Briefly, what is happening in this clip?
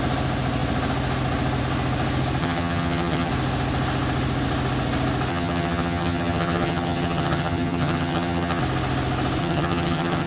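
Single-cylinder air-cooled diesel engine driving a rice mill, running steadily at an even speed just after being electric-started.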